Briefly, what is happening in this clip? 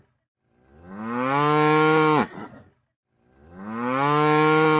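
A cow mooing.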